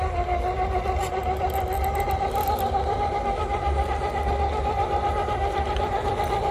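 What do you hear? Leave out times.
RC rock crawler's electric motor and geared drivetrain whining steadily under crawling load.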